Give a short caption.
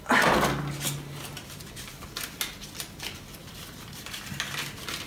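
Paper banknotes rustling and crinkling as a handful of dollar bills is handled and counted.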